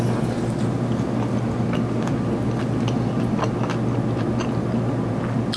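A person chewing a mouthful of crisp fried birria taco with the mouth closed, with scattered small mouth clicks, over a steady low hum. One sharper click comes a little past five seconds in.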